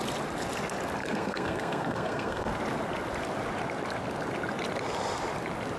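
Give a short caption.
Water swishing and lapping along a kayak's hull as it is paddled through calm water, steady throughout, with scattered small splashes and drips.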